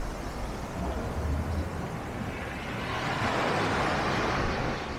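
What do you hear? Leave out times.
Black Sea surf on a pebble beach.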